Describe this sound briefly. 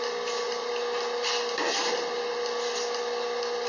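Plastic spreader working body filler onto a car's sheet-metal quarter panel and scraping it off a mixing board.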